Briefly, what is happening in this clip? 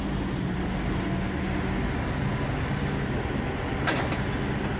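Diesel engine of a Bobcat telehandler running steadily at low revs, a constant low hum.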